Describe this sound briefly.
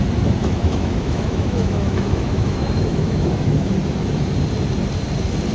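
Passenger train running slowly through heavy rain: a steady low rumble mixed with the hiss of rain.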